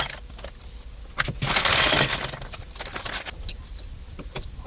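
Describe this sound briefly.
Clear plastic bag crinkling as it is opened and handled, in quiet irregular rustles.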